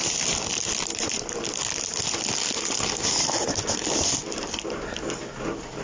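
Crinkling and rustling of a wrapper as a pastry is handled and torn, stopping about four and a half seconds in.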